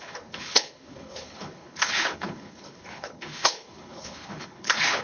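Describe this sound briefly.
Home-built pleating machine cycling.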